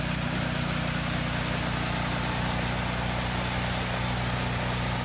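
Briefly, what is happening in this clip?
Sawmill engine running at a steady speed, an even, unchanging engine note.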